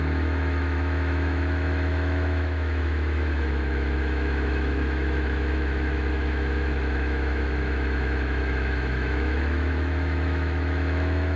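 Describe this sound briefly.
Evolution 7-77 seven-cylinder radial engine of an RC Ag-Cat running in flight, heard close up from a camera on the airframe.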